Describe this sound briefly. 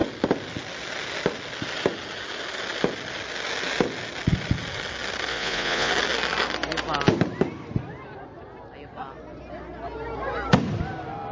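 Aerial fireworks display.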